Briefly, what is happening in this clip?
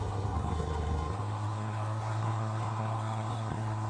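Snowmobile engine running at a steady pace while riding, a constant low drone with a thin whine above it.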